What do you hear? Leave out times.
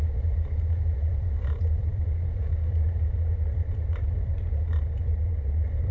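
Steady low rumble of wind and road noise on the microphone of a camera riding along on a bicycle, with occasional faint clicks and rattles.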